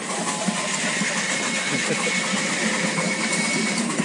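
Ride-on miniature train moving along its track: a steady engine-and-running noise, with a faint high whine joining about a second in.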